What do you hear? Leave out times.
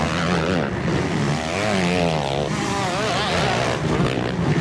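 Several motocross bikes racing past, their engines revving up and down through corners and gear changes, the pitch rising and falling over the steady drone of more bikes on the track.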